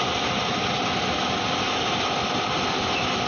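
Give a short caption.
A steady mechanical drone with a hiss, even in level throughout.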